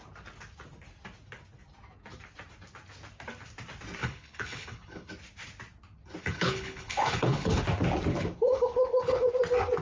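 Dog sniffing and panting softly among the search boxes, then loud knocks and scrapes as the boxes are bumped and shoved about, followed by a steady, pulsing dog whine lasting about two seconds.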